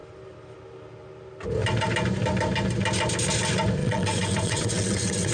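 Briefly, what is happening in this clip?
Cobbler's grinding machine grinding a sandal's wedge sole.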